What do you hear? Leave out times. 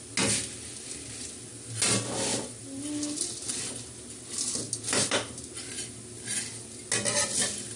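Stainless steel spatula scraping and clanking against a steel wok while pancit bato noodles are tossed and stir-fried, with a steady sizzle of frying underneath.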